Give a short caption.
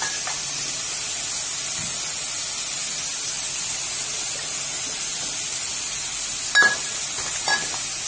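Pork and long eggplant sizzling in a frying pan, a steady hiss, with a few sharp clinks and knocks of utensils against the pan.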